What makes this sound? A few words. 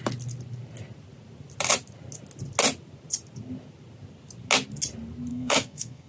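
coins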